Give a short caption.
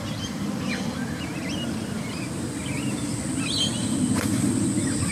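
Small birds chirping over a steady high-pitched insect drone and low outdoor noise.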